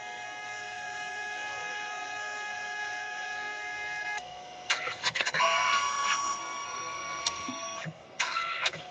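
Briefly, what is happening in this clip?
Canon Selphy CP760 dye-sublimation photo printer running.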